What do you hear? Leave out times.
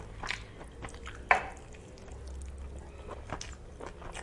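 Close-miked eating.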